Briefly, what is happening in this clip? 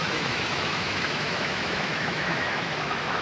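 Steady rushing noise with a couple of faint clicks.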